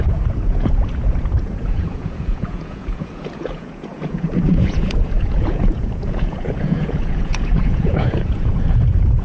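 Wind buffeting the microphone as a low rumble, easing for a moment in the middle, with a few sharp clicks later on.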